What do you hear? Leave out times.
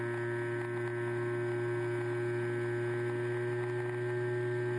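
Steady drone of a model aircraft's motor and propeller, picked up by a camera mounted on the aircraft, holding an even pitch that wavers slightly now and then.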